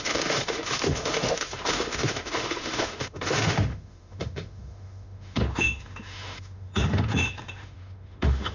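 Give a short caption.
Glass drink bottles clinking against each other and being set down with sharp knocks into plastic storage bins.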